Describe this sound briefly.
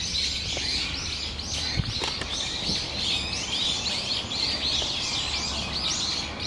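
A flock of brown-eared bulbuls calling together: a dense, continuous chatter of short, high chirps with no pause.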